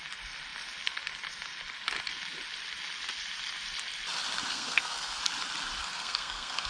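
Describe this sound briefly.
Burger patties sizzling in a cast-iron skillet over a wood fire.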